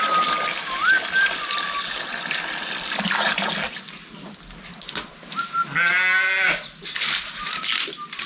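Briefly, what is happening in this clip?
Sheep bleating.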